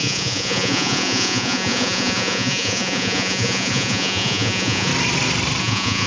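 Steady motor vehicle noise, with a tone rising in pitch near the end.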